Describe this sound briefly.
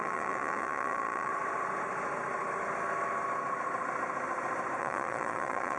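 Clark C45 diesel forklift's engine idling steadily, with a steady high whine above the engine note.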